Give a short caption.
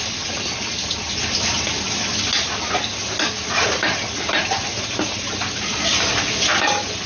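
Heavy butcher's cleaver chopping goat meat and bone on a round wooden chopping block.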